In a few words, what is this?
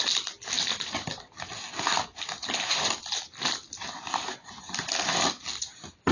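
packaging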